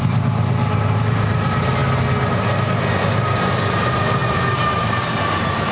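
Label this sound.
freight train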